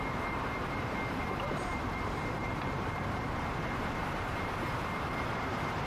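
Steady city street background noise: a low rumble of traffic, with a faint, thin, high steady tone running through it.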